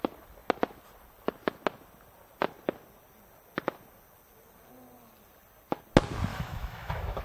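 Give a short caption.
A 10-gou aerial firework shell with rising effects: small side shells pop on the climb in an irregular string of about fifteen sharp cracks.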